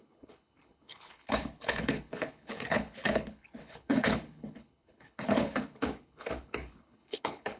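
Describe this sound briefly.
Bosch food processor run in short pulses, its blade crushing and rattling dried eggshells and cuttlefish bone into a coarse powder.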